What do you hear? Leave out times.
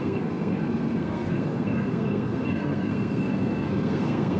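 Double-stack intermodal freight train well cars rolling past: a steady rumble of steel wheels on rail.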